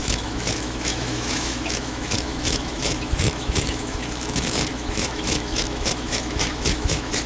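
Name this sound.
scissors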